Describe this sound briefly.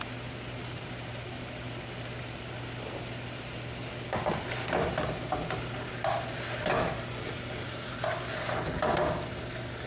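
Irregular knocks and clatter of plastic spice containers and kitchen utensils being handled.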